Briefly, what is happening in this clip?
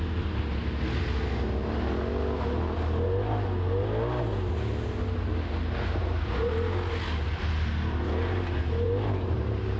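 Polaris RZR Turbo side-by-side engine running under way on a dirt trail, its pitch rising and falling with the throttle over a constant low rumble.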